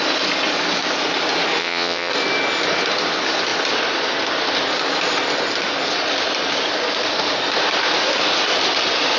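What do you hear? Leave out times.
Three-rail O-scale model train running along the track.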